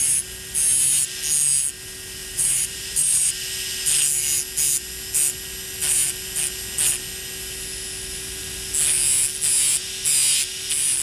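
Dental handpiece spinning a carborundum disc at a steady pitch, with about twenty short, irregular bursts of high grinding noise as a steel bur shank is touched against it and lifted away, and a pause of about two seconds just after the middle. The grinding squares off a rounded ledge on the bur shank so it will lock in a latch head.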